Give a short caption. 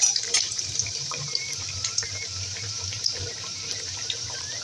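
Whole slit brinjal deep-frying in hot oil in a kadai.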